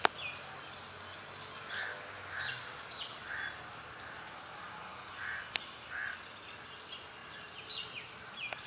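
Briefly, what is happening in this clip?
Morning birds calling over a faint steady background.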